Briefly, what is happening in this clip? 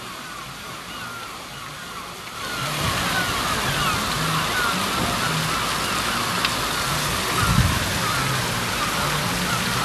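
Ross Fountain's water splashing steadily into its stone basin, with people's voices faint underneath.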